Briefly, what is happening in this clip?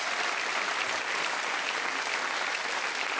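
Theatre audience applauding steadily, a dense crackle of many hands clapping after a punchline.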